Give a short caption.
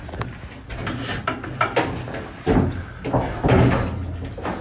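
Knocks, clicks and scrapes of hands-on work on a scaffold while a wallpaper mural is smoothed into the ceiling edge.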